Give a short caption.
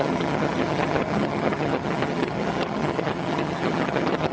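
Twin rebuilt 509 big-block V8 inboard engines of a Fountain 32 powerboat running steadily at speed, with wind buffeting the microphone.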